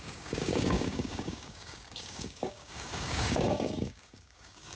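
Potatoes tumbling out of a woven plastic sack into a wide metal bowl, knocking and clattering against the metal and each other in two pours, about half a second in and again after three seconds, with a few single knocks in between.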